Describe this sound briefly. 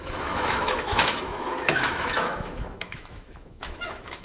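Hydraulic floor jack being let down under a car and pulled back across a concrete floor.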